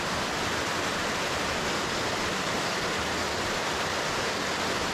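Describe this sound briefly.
Steady rush of flowing river water.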